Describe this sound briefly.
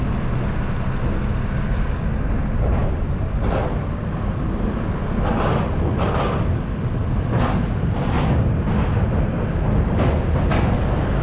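Toyota Land Cruiser driving slowly off a ferry's car deck and down the steel ramp: steady engine and road rumble.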